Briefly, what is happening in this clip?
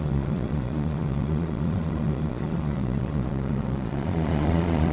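Steady cabin noise of a Boeing 747-400 in cruise: engine and airflow drone, strongest in the low range.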